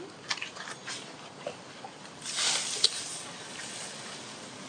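A couple of faint, short squeaks from a baby long-tailed macaque over quiet outdoor background. A brief rustling hiss with a sharp click comes about two and a half seconds in.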